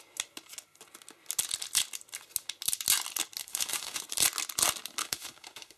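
A foil Yu-Gi-Oh booster pack wrapper being torn open and crinkled by hand, a dense run of crackling from about one and a half seconds in until near the end.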